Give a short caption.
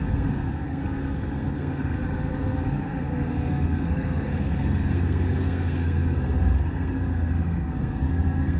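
Diesel engines of heavy earthmoving machinery running steadily under work, with a deep rumble and several held whining tones that waver slightly in pitch.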